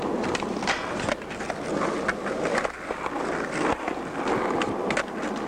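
Skateboard wheels rolling on rough asphalt, with several sharp clacks of the board.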